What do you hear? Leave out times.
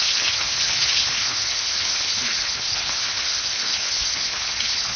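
Spice-coated catfish pieces sizzling steadily as they shallow-fry in hot oil in a wide pan, with a few light clicks and scrapes of a spatula turning the pieces.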